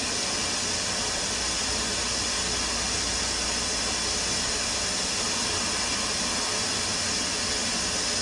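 Ninja Foodi pressure cooker hissing steadily as steam escapes around its float valve while it builds pressure: the valve has not yet risen to seal.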